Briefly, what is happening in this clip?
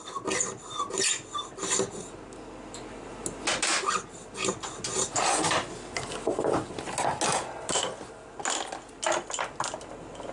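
Hand-held cutting tool scraping into a clear plastic fountain-pen part spinning on a small bench lathe, in short irregular strokes with sharp clicks.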